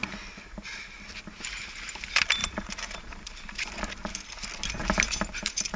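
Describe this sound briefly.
Climbing hardware, carabiners and cams, clinking and jangling in many short irregular rattles as the protection is cleaned from the crack and racked.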